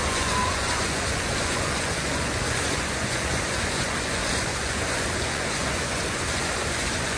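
Water fountain splashing: a steady, even rush of falling water.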